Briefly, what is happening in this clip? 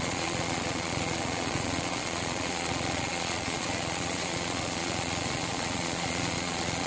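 Large band sawmill running steadily, its blade cutting lengthwise through a big hardwood log.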